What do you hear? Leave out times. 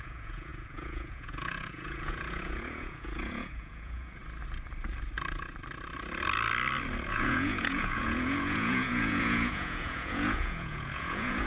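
Dirt bike engines revving up and down as they ride, with a steady rushing noise from riding in the wind.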